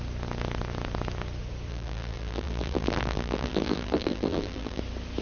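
Classroom room tone with a steady low electrical hum. Scattered small clicks and knocks come mostly in the middle as costumed children shift and settle in their seats, with a brief hiss near the end.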